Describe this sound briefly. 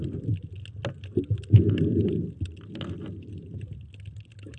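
Underwater sound picked up by a camera held below the surface: irregular muffled low rumbling surges of water moving around the camera and diver.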